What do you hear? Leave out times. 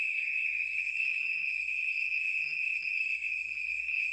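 Several police whistles blown together in one long, shrill, steady blast, with entries overlapping at slightly different pitches.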